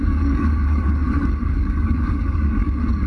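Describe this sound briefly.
Wind rushing over a bicycle-mounted action camera on a fast road descent: a loud, steady, low rumble that does not let up, with faint steady tones above it.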